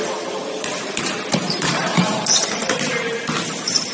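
Basketball bouncing on a gym floor during play, a string of irregular sharp thuds, with voices in the background.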